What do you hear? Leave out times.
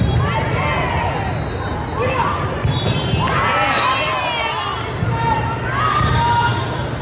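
Din of a busy indoor volleyball tournament hall: many overlapping shouts and chatter from players and spectators, with repeated thuds of volleyballs being struck and bouncing on the courts.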